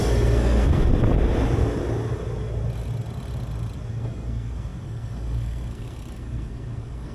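A motor vehicle passing close, loudest about a second in and then fading, over a steady low wind rumble on the action camera's microphone as the bicycle rolls along.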